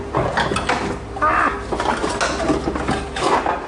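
Repeated metal clanks and knocks as an exhaust manifold with its catalytic converter is worked loose and lifted out of a car's engine bay.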